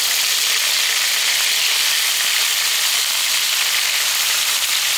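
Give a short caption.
Pieces of marinated iguana meat sizzling steadily in hot oil in a frying pan.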